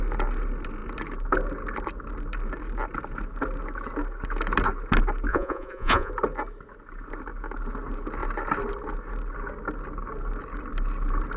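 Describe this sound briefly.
Movement noise of a camera travelling along an overgrown forest path: steady rustling and rumbling as grass and leaves brush past, with frequent small clicks and rattles.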